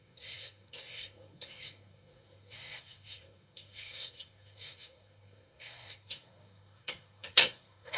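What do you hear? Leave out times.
Raw potato being peeled with a small kitchen knife.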